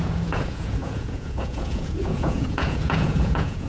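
Chalk writing on a blackboard: faint scratching with a few sharp taps of the chalk, one about half a second in and a cluster near the end.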